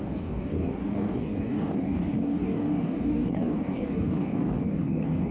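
Meitetsu 6500 series electric train pulling out of an underground platform: a steady rumble of wheels and traction motors with a low hum, growing slightly louder about two seconds in.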